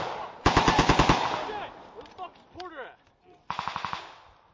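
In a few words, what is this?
machine gun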